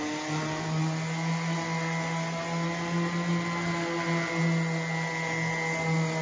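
Bauer random orbital sander running steadily with its pad on a wooden board: a steady motor hum with a higher whine over the rasp of sandpaper on wood.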